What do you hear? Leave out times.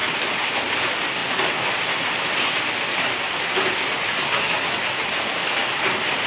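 Rain falling steadily on a corrugated zinc roof, a noisy, dense, even hiss.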